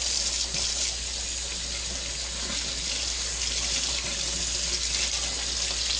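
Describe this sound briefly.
Kitchen faucet running steadily into a metal sink while lathered shoelaces are rinsed by hand under the stream.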